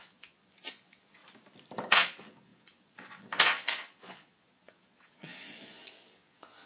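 Hands handling a small battery, clip leads and wires: scattered small clicks and rustles, with a sharp click about half a second in and two louder bouts of rustling around one and a half and three and a half seconds in.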